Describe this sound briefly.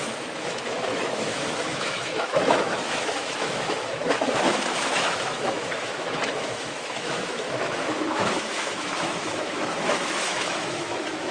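Steaming volcanic hot spring, its water churning and bubbling and its steam rushing. The noise is steady and swells and eases unevenly.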